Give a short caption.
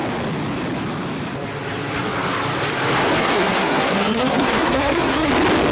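Jet engine noise from an F/A-18 fighter on landing approach.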